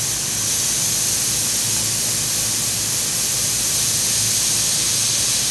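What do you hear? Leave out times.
Airbrush (Richpen 213 with a 0.3 mm nozzle) hissing steadily as air and paint spray from the nozzle.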